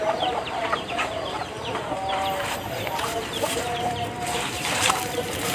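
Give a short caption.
Chickens clucking and peeping, with many short falling chirps, over a long steady tone that comes and goes.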